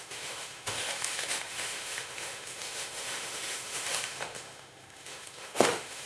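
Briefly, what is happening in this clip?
Plastic bubble-wrap packaging being handled and pulled open, crinkling and rustling steadily.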